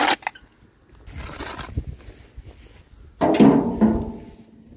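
Steel spade digging into turf and soil, with scraping, crunching strokes: a short sharp scrape at the start, a softer stretch of digging, and a louder scrape about three and a half seconds in.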